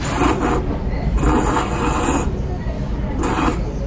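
A person slurping thick udon noodles: three slurps, a short one, a longer one lasting about a second, and a short one near the end.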